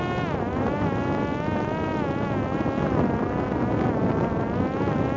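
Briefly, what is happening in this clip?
Parrot Disco fixed-wing drone's electric motor and pusher propeller whining in flight, its pitch wavering up and down as the throttle changes, over wind rushing on the microphone.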